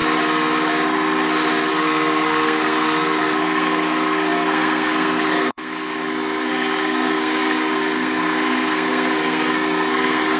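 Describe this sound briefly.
Belt grinder running, its motor giving a steady hum under a hissing grind as a steel dagger blade is held against the abrasive belt.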